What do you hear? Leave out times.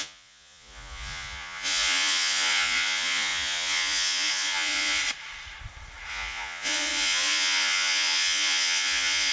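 Handheld plasma cutter cutting through a steel trailer tow hitch: a loud, steady hiss of the arc and air jet.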